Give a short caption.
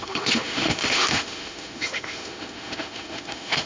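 Packaging being handled and opened.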